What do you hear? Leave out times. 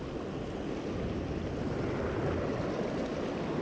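Sea swell surging and washing against a sandstone rock ledge, mixed with wind buffeting the microphone, as a steady rushing noise.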